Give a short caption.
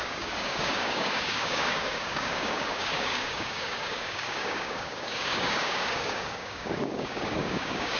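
Small waves breaking and washing up a sand and pebble beach.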